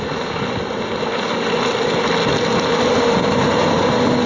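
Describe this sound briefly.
A 70 hp outboard motor on a small cabin runabout runs at speed as the boat passes close by, with the rush of its hull and wake on the water.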